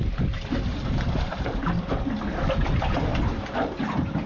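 Wind buffeting the microphone and water sloshing against a small boat's hull, with scattered small clicks and knocks.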